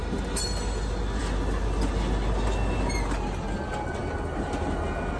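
EMD SD40-2 diesel locomotive, its 16-cylinder 645 engine running with a heavy low rumble as it rolls slowly past close by, loudest a couple of seconds in. A sharp metallic clank sounds about half a second in, and a brief high squeal comes near the middle.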